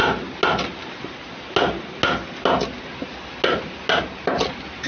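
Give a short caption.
A hand chisel chopping into the hollow of a wooden trough being carved out.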